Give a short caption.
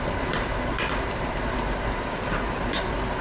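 Chicken adobo being stirred in a skillet with a silicone spoon: scattered light clicks and taps of the spoon against the pan, with soft squishes of the chicken pieces, over a steady background hiss.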